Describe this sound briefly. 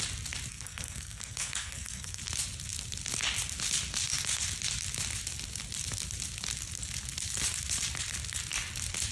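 Large wood bonfire crackling, with frequent irregular sharp pops over a steady low rumble.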